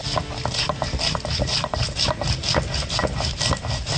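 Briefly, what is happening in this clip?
A hand grinding stone (batta) is worked back and forth over a flat stone slab (sil), crushing garlic, onion and chilies into a masala paste. There is a steady low rumble with frequent irregular clicks and knocks of stone on stone.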